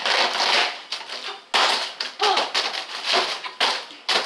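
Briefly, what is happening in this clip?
Foil helium balloons being punched and batted by hand.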